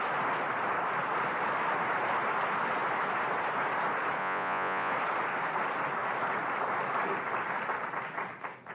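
Studio audience applauding, thinning into a few scattered claps and dying away near the end.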